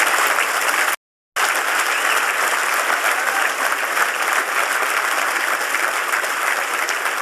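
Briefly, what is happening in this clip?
Audience applauding steadily.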